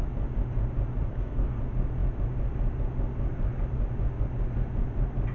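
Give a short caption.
A steady low hum.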